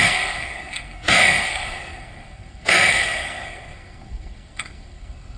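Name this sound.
gunshot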